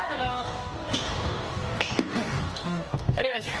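A few sharp knocks of scooters hitting ramps and floor, echoing in a large indoor skatepark hall.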